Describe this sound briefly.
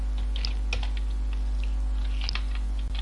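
Typing on a computer keyboard: irregular keystrokes with a few louder key taps, over a steady low electrical hum.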